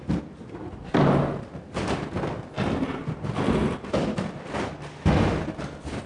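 Scattered thumps and knocks with rustling as people move about and handle books and papers. The loudest thump comes about a second in, and another strong one near the end.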